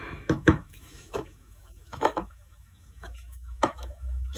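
A few scattered light taps and knocks, with a soft low rustle in the last second or so, from things being handled close to the microphone.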